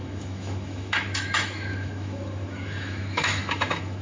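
Kitchen utensils clinking against a metal wok and dishes: two sharp clinks about a second in and a short cluster of clinks near the end, over a low steady hum.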